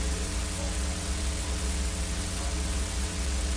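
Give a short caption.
Steady electrical mains hum with its overtones and a hiss from the sound system, with a faint, indistinct voice underneath.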